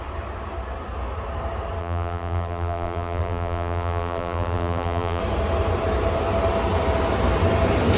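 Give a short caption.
Electric locomotive-hauled passenger train approaching and passing close by, its rumble growing steadily louder.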